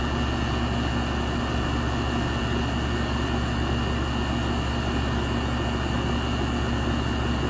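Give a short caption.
A 2001 York central air conditioner's outdoor condensing unit running steadily: a constant hum with the rush of the top-mounted condenser fan, unchanging throughout.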